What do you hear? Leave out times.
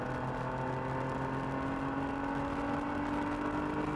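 Air-cooled 3.2-litre flat-six of a 1985 Porsche 911 Carrera heard from inside the cabin under hard acceleration.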